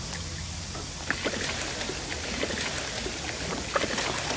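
Koi splashing at the surface of a pond: many small, irregular splashes and plops, over a steady low hum.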